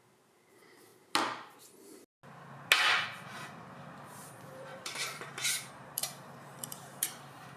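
A wenge hardwood block handled on a workbench: a loud wooden knock about two and a half seconds in as it is set down, then a run of lighter knocks and taps. A sharp knock comes earlier, about a second in.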